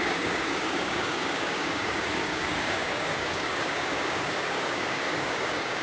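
Steady rush of running water from a rocky mountain stream.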